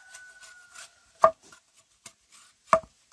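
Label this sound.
scraping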